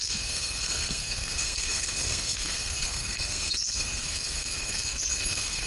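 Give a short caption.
A group of coatis foraging at a bait pile: scattered short, high chirps and rustles.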